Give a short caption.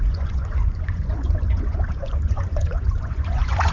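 Estuary water splashing and trickling around hands held in the shallows at the foot of boulders, in irregular spells.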